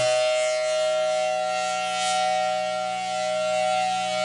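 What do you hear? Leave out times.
Federal Signal Thunderbolt 1000T outdoor warning siren sounding its steady alert: a loud, sustained two-tone chord that neither rises nor falls in pitch, swelling and fading slowly as the rotating horn sweeps past.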